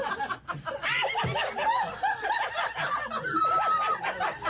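Several people laughing hard together, with overlapping giggles and cackles.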